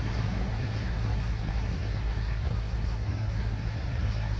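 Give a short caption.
Beechcraft Musketeer's piston engine and propeller droning steadily in flight, heard inside the cabin.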